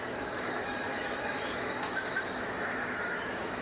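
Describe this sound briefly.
Steady, loud mechanical noise of heavy site machinery, with faint high whining tones and a few sharp clicks.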